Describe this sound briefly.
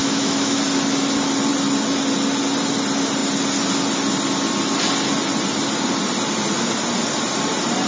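Coating lamination machine running: a steady hum under a continuous hiss of motors and moving air and film, with no change in speed.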